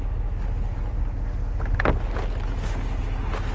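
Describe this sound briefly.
A vehicle engine idling steadily, with now and then the rustle and crinkle of plastic bags being opened and handled.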